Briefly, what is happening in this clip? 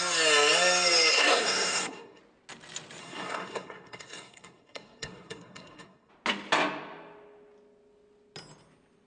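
Handheld die grinder grinding steel.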